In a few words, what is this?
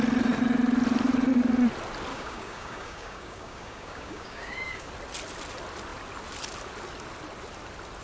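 forest ambience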